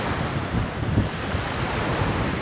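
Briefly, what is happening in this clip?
Waves lapping on a lake shore in strong wind, with wind buffeting the microphone.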